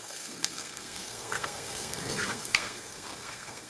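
Chopped onions and green chillies sizzling in oil in a black pot as a wooden spatula stirs them, with a few sharp knocks of the spatula against the pot. The onions are still softening, not yet golden.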